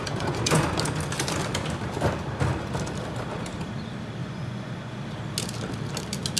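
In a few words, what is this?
garbage truck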